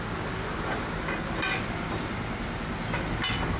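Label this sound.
metal clanking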